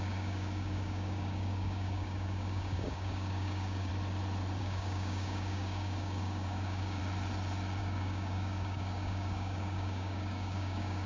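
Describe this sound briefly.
Tractor-towed hydroseeder's engine running at steady, constant revs while it sprays hydromulch: a loud, even, low drone with a steady hum that holds pitch throughout.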